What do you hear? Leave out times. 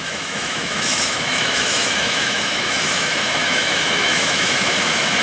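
NJ Transit push-pull passenger train with Comet coaches passing at speed on the Northeast Corridor.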